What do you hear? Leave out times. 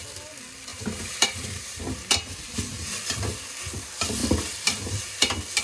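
Chicken pieces and sliced onions sizzling in a Saladmaster stainless steel pot while a metal spoon stirs and scrapes them.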